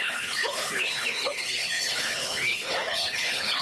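White-rumped shama (murai batu) singing amid a dense chorus of other songbirds: many overlapping whistles, quick chirps and sliding notes.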